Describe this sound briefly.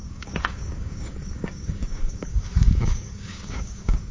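Irregular footsteps crunching on gravel, mixed with scattered knocks and low thumps from a handheld camera being moved.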